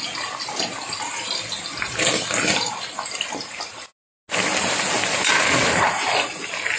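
Sliced onions deep-frying in hot oil in a wok, a steady sizzle with a few sharp clicks of a metal spoon against the pan. The sound drops out for a moment a little past the middle.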